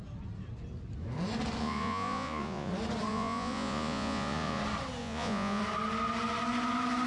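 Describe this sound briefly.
Several cars drive past one after another, their engines revved up and down in repeated rising and falling sweeps.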